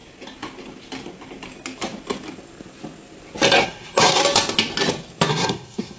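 Aluminium idli steamer pot, stand and lid clattering as they are handled. There are soft clinks and scrapes at first, then a run of loud metal clanks in the middle, the loudest about three and a half seconds in.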